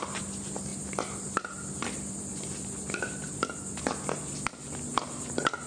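A pickleball rally: a run of sharp hollow pocks as paddles strike the plastic ball, about half a second to a second apart, some quicker pairs in the net exchanges.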